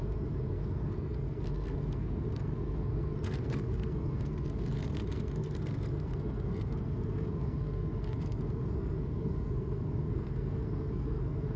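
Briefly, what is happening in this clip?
Steady low roar of an Airbus A220's Pratt & Whitney PW1500G geared turbofan engines and rushing air, heard from inside the passenger cabin during the climb.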